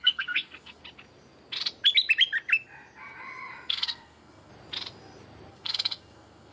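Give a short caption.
Decoy bulbul calling from a trapping cage: bursts of rapid, chattering call notes, with single sharp notes between the bursts, repeated over and over as a lure call.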